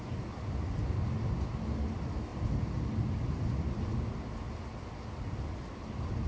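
Rolling thunder from a severe thunderstorm, a deep continuous rumble that swells about half a second in, peaks near the middle and eases off again.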